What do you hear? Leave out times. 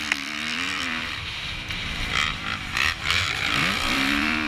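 Motocross bike engine at racing speed, heard from a camera mounted on the bike. The revs rise and fall again and again through the corners, under a steady rush of wind and noise.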